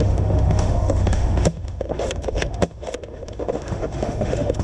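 Low rumbling noise that drops away just under two seconds in, followed by a quick run of sharp clicks and knocks for about a second.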